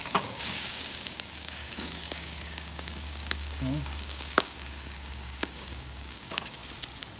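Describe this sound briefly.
Pork head pieces sizzling and spitting on a charcoal grill over open flames, with sharp pops and clicks scattered throughout.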